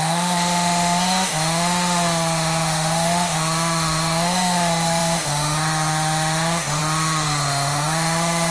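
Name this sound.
chainsaw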